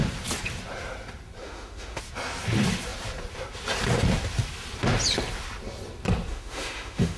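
Irregular thuds, knocks and scuffs of a dancer's body and sneakers against the floor as he shifts from sitting to a crouch, with a short high sneaker squeak about five seconds in.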